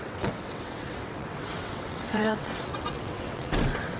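A sharp click about half a second in, a brief voice sound a little past halfway, and a thump near the end, over a faint steady hiss.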